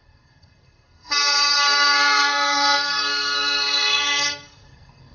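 YDM4 metre-gauge diesel locomotive's horn sounding one long, steady blast of about three seconds as the train approaches, followed by the faint sound of the approaching train.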